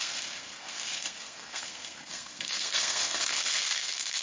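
Bare feet stepping through dry leaf litter and undergrowth: rustling and crackling, getting denser and louder about two and a half seconds in.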